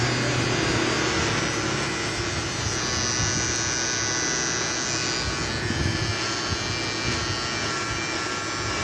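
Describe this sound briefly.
Electric beard trimmer running steadily, its blades cutting beard hair along the neck and jawline.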